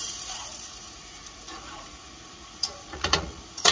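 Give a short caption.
Oil sizzling faintly in a cast-iron skillet under a tortilla.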